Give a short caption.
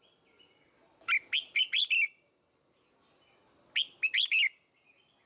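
Red-whiskered bulbul singing.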